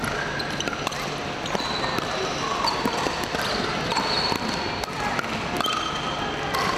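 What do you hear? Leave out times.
Pickleball rally: repeated sharp pocks of paddles hitting the plastic ball, with brief high squeaks, over the steady din of a busy sports hall where games go on at other courts.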